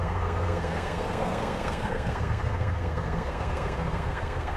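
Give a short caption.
Outboard motor running steadily at trolling speed, a low hum mixed with wind and the wash of choppy sea against the hull.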